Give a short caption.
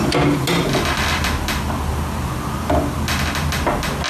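Desktop wire-binding punch machine being worked: cover boards slid into its punch slot and the handle pulled down, giving a scattered series of sharp clicks and clacks.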